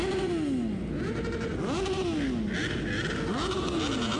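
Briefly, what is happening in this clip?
A group of sport-bike engines idling and pulling away at low speed, with riders blipping their throttles over and over, each rev dropping quickly back down.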